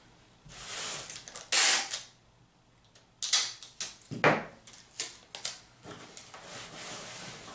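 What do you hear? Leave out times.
Packing tape being pulled off its roll in several short ripping bursts.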